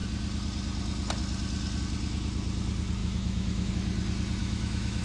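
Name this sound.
car engine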